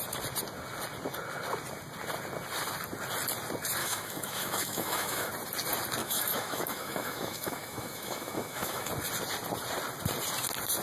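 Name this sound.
outdoor ambience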